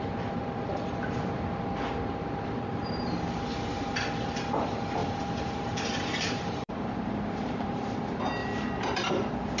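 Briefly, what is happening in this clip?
Kitchen counter sounds: scattered light clinks and knocks of pots, bowls and utensils over a steady background hum.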